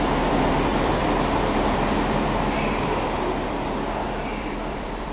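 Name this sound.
electric train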